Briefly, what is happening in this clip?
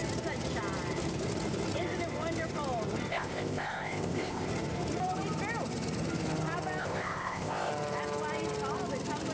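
Radial piston engines of taxiing WWII Navy fighters, among them an FM-2 Wildcat, running at low power as a steady loud drone.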